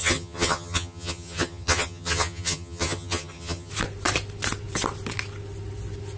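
A deck of oracle cards being shuffled by hand: a string of quick, irregular card snaps and flicks, about three a second, thinning out about five seconds in.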